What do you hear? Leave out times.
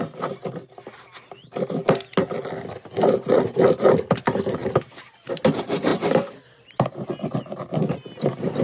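Rubber ink brayer rolling over a tacky layer of block-printing ink on the carved woodblock and the metal inking sheet.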